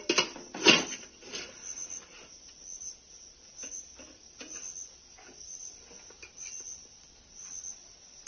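Aluminium steamer colander and pot clanking as the steamer is lifted off the boiling pot, with a few metal knocks about half a second in and one more near the end. Crickets chirp steadily in the background.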